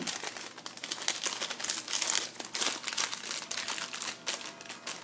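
Tissue paper and clear plastic gift wrapping crumpled and crinkled by hand as items are unwrapped: a dense, continuous crackle of many small sharp crinkles.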